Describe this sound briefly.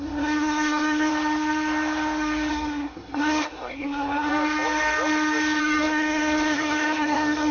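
Steam locomotive whistle blowing the grade-crossing signal: long, long, short, long.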